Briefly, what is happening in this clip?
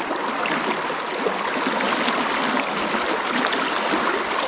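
River water rushing and rippling just below the microphone: a steady, even wash of flowing current.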